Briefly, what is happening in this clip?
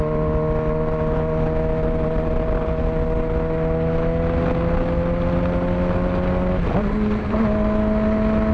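2006 Suzuki GSX-R 600's inline-four engine under way.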